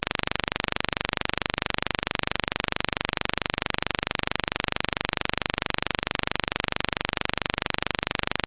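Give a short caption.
Steady, unchanging hiss with nothing else heard.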